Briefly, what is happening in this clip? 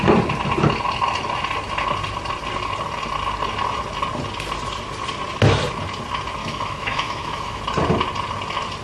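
Electric drip coffee maker brewing: water bubbling and gurgling as it heats and is pushed up through the tube, with coffee trickling into the glass carafe.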